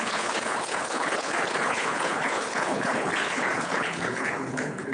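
Audience applauding, a dense steady clapping that begins to die away at the very end.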